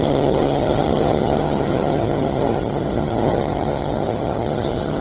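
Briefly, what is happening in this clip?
Ocean surf washing against a rock ledge, a steady rushing wash with wind on the microphone.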